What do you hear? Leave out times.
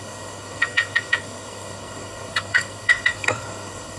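Brongersma's toads making short, sharp clicks: a few faint ticks.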